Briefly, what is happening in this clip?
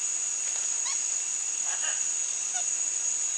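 Steady high-pitched drone of forest insects, with short chirping animal calls scattered over it several times.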